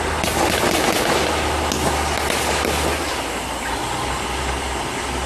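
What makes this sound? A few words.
fireworks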